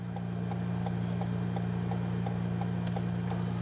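A steady low hum with faint, evenly spaced ticking about three times a second.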